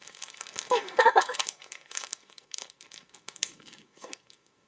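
Candy wrapper crinkling in quick, irregular crackles as a candy is unwrapped by hand, dying away near the end. A short voice sound about a second in.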